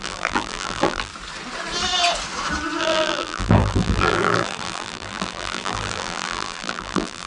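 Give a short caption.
Livestock calling in a barn: pigs grunting and goats bleating on and off.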